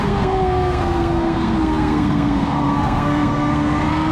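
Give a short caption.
Dwarf race car engine running hard on track.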